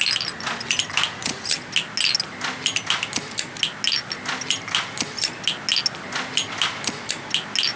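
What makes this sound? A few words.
knocking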